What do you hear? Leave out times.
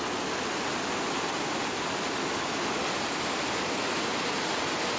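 A river in flood pouring over a concrete weir and churning in the rapids below: a loud, steady rush of water with no let-up.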